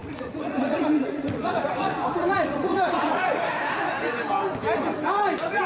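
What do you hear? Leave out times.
Chatter of many overlapping voices from spectators talking and calling out in a large indoor sports arena.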